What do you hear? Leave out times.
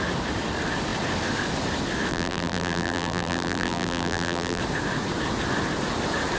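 Small surf washing up a sandy beach, mixed with wind buffeting the microphone: a steady, loud rushing noise.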